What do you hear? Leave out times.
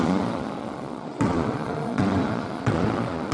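Basketball dribbled on a hardwood gym floor.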